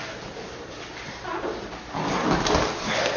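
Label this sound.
grappling mat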